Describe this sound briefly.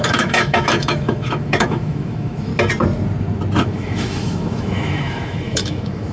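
A metal hand tool clicking and clinking on the rear camber arm adjuster under a Nissan 240SX as it is turned. A few sharp single knocks come early.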